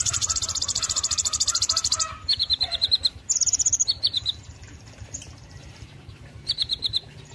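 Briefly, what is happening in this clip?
Van Hasselt's sunbird (kolibri ninja) singing: short phrases of sharp, high chirps and fast repeated notes, broken by brief pauses.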